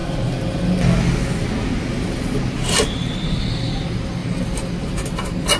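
A steel square set down on a steel circular saw blade: a sharp metallic clink that rings on for about a second, then a few lighter clicks and another sharp tap near the end as the square and marker pen are handled on the blade. A steady low hum runs underneath.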